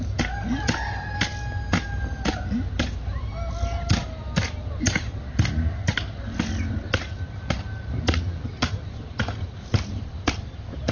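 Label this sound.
chicken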